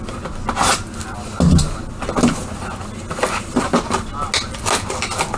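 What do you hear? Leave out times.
Foil Panini Absolute Football trading-card packs being handled and torn open by hand.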